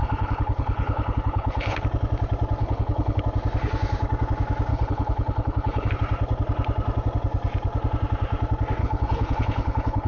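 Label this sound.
motorcycle engine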